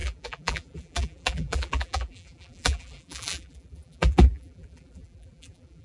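Calculator buttons being pressed: a quick, irregular run of small clicks, then a few more taps about two and a half and four seconds in.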